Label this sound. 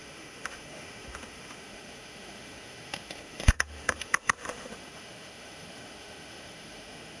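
ice axe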